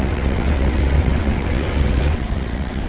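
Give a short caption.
Heavy engines idling.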